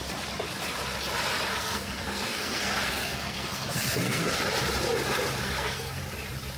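Waterside ambience: a steady low motor hum over water noise, with a louder rush about four to five seconds in.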